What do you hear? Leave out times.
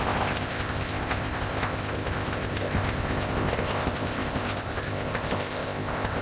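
Railway rotary snowplow running through deep snow: a steady low engine drone under an even, loud hiss of snow being cut and thrown out by the spinning impeller.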